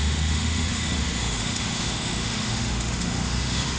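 Steady low rumble of city street traffic, with a few faint ticks about halfway through.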